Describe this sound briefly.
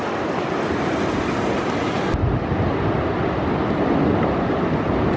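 Ocean surf breaking and washing in steadily, with wind noise on the microphone.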